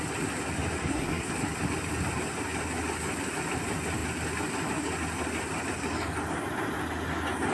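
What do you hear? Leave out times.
Preet 987 combine harvester's diesel engine and machinery running steadily while its unloading auger pours wheat grain into a trolley, with a constant low hum under a dense mechanical rush.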